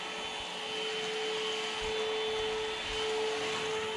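PerySmith Kaden Pro K2 cordless stick vacuum running as its brush head is pushed across a tiled floor: a steady motor whine over the rushing of air.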